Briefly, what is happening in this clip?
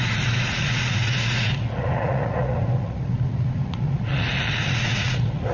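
A vape hit drawn through a rebuildable dripping atomizer on a box mod.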